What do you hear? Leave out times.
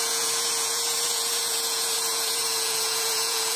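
Hand-held electric angle grinder with an abrasive disc running steadily against the flat of a steel cleaver blade: a constant motor whine over the hiss of the disc on the steel.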